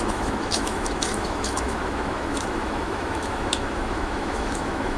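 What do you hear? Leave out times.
Close-miked chewing of a mouthful of rice and egg curry, with many short wet mouth clicks scattered through, over a steady background hiss.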